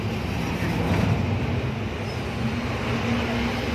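Passenger train running at speed, heard from inside a carriage: a steady low rumble of wheels and running gear on the rails.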